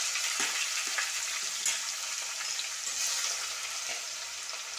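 Chopped shallots with crushed ginger and garlic sizzling in hot oil in an iron kadai, stirred with a metal spoon. There is one sharp knock about two seconds in.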